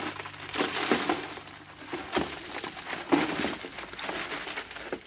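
Broken brick pieces and then crushed stone gravel poured from a bucket into a plastic jerry can, a dense clatter and rattle of stones hitting the hollow plastic and each other. The pouring tails off and stops near the end.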